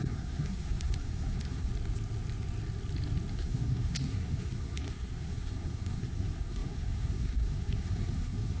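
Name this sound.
pickup truck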